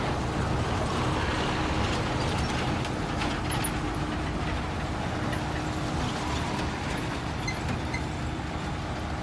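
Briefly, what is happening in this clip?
Heavy dump trucks driving past on a dirt road over the steady hum of a running diesel engine.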